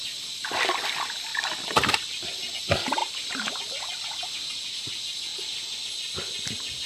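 Water splashing and sloshing in a few short bursts, loudest between a half and two seconds in, over a steady chorus of insects.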